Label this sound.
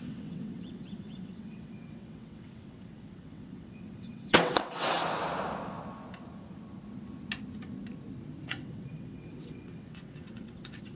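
rifle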